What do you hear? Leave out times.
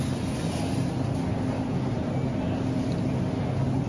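Steady low hum and rumble of a supermarket's refrigerated produce cases, with a few constant low tones.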